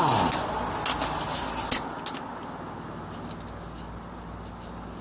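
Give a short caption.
Impact wrench hammering in bursts.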